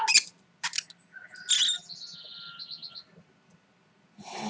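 Lovebird chattering: a quick run of short, high chirps about two seconds in.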